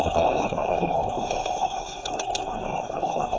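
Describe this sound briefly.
Underwater ambience of a scuba dive: a steady watery hiss.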